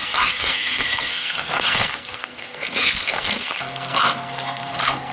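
Hand-stitching leather: thread being pulled through the stitching holes and handled, giving short scraping and rustling strokes. A faint steady hum comes in about three and a half seconds in.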